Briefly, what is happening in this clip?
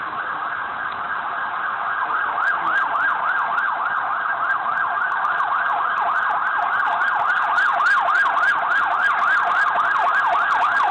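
Emergency vehicle siren sounding a fast up-and-down yelp.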